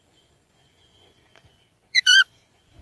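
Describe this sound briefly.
Roe deer call (Blatter) blown in short fiep calls imitating a roe doe, to lure a rutting roebuck. Each call is a high squeak falling steeply in pitch.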